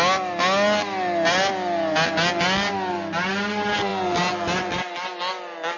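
Two-stroke motorcycles with racing exhausts revving hard in repeated throttle blips, their pitch swooping up and down again and again.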